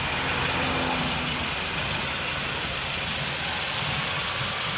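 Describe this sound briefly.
A vehicle engine idling steadily under a constant hiss, with a few soft low bumps.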